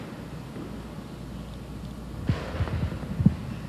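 Handling noise on a handheld microphone: a cluster of short low thumps starting about two and a half seconds in, the sharpest near the end, over a steady low hum.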